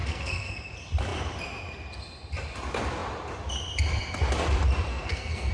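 Badminton doubles rally: several sharp racket hits on the shuttlecock, the loudest at the very start, with shoes squeaking briefly and feet thudding on the court mat between shots.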